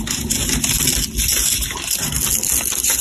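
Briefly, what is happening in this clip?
Congo African grey parrot chewing and shredding a corrugated-cardboard chew toy with her beak.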